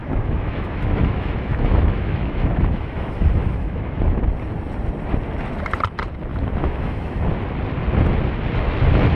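Wind rushing over the microphone of a mountain bike during a downhill race run, with a continuous rough rumble from the trail. A brief high squeak comes about five and a half seconds in.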